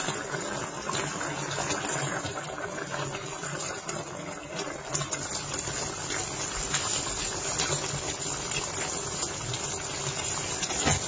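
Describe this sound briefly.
Coconut-milk stew with fish and vegetables simmering in a wok, a steady bubbling hiss with a few sharp clicks.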